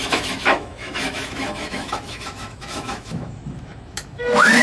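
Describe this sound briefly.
Handheld wire brush scrubbing rust and peeling paint off a leak-damaged steel tractor battery tray in rapid rasping strokes, stopping and starting several times.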